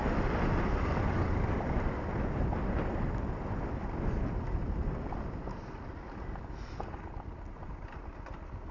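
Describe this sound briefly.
Motorcycle engine running under way on a gravel road, with wind buffeting the microphone.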